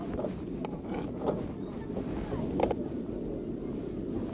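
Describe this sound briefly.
Kitchen knife cutting sausage and garlic on a bamboo cutting board: a few sharp taps of the blade on the wood, over a steady low background rush.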